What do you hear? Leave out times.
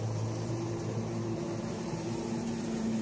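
Kubota ZG222 zero-turn mower and its towed Cyclone Rake leaf vacuum running: a steady engine drone with the rush of the vacuum's blower.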